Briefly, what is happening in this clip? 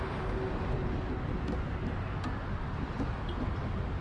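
Steady road noise from a car driving along a city street: a continuous low rumble of engine and tyres with surrounding traffic.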